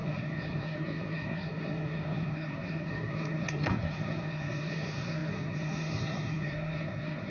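Candy microwave oven running with its magnetron switched on: a steady low electrical hum, the sign that it is heating again. A single sharp click about four seconds in.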